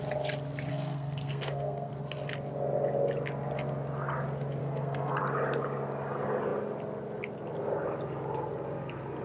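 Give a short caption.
Doberman chewing and tearing at a whole raw chicken with its feathers on, giving irregular wet crunches and clicks, over a steady low hum.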